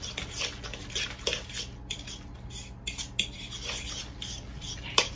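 A utensil stirring a wet, chunky zucchini, herb, feta and egg mixture in a mixing bowl, with irregular scraping and clicking against the bowl.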